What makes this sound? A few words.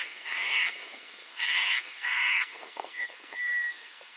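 crow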